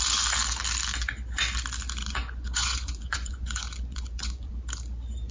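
Whole coffee beans poured out of a small dosing cup, a rattling pour for about a second and a half, followed by scattered clicks of beans and the cup, one of them sharp about one and a half seconds in.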